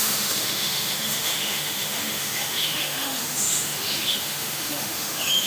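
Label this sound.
birds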